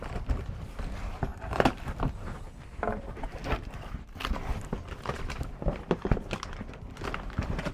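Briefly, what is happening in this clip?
Cardboard shipping box being opened by hand: tape cut, flaps pulled back and a shoebox lifted out, giving irregular knocks, scrapes and rustles of cardboard.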